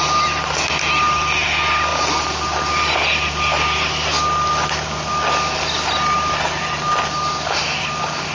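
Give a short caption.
A vehicle's reversing beeper sounding a high beep again and again, over a steady low engine hum.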